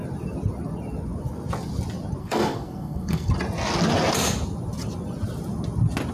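Rear door of a Ford E-150 van unlatched with a sharp clack, then a hinged wooden fold-down table on the inside of the door lowered with scraping and light knocks, and another click near the end.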